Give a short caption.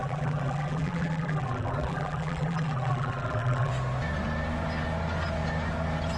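Oliver 1650 tractor engine running steadily while pulling a wheel rake.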